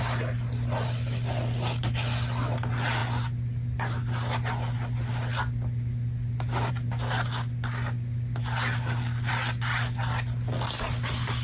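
A paper book being handled: pages rubbed and brushed in a run of dry, scratchy strokes, louder near the end.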